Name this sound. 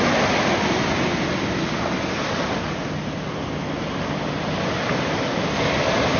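ocean waves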